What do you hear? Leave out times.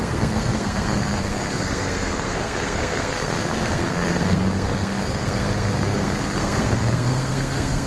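Onboard sound of an FMS Bf-109 electric RC warbird in flight: a loud, steady rush of wind over the microphone, with the motor and propeller hum sliding down and up in pitch several times as the throttle is worked.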